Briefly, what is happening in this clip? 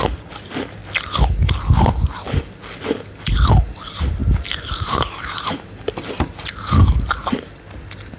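Close-miked chewing and biting of crunchy food: irregular crisp crunches and mouth clicks.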